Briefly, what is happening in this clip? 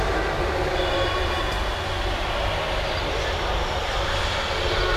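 Steady low rumble of background noise in a large hall, with faint far-off voices now and then.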